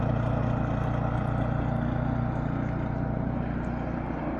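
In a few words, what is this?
snowblower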